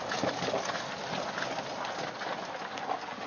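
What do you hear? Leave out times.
Lifted E-Z-GO golf cart driving on a leaf-strewn dirt trail: tyres crunching over dry leaves and gravel while the cart rattles.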